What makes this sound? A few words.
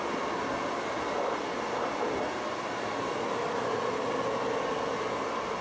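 hair dryer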